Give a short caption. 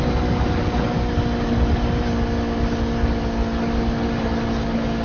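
Motorcycle engine running at a steady cruising pace, with a constant low wind rumble on the microphone.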